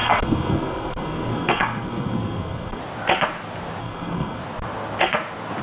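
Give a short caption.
Arrows shot from a Hoyt Razortec compound bow hitting a layered-foam Block target.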